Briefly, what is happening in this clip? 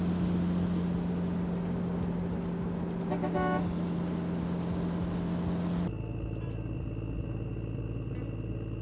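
Truck engine sound running steadily.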